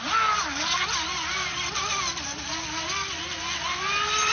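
Proboat Recoil 17 RC boat's brushless electric motor whining as the boat runs across the water. Its pitch dips sharply in the first second with throttle changes, then wavers and climbs slowly near the end.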